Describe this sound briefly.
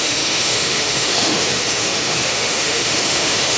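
Okra sizzling in hot oil and spices in a steel kadai, stirred with a metal slotted spoon that scrapes and clinks against the pan now and then.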